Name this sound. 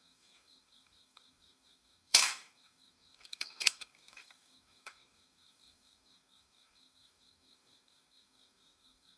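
air rifle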